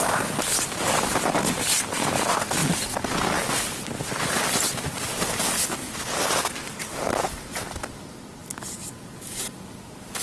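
Footsteps tramping through deep snow at about two steps a second, softer in the last few seconds.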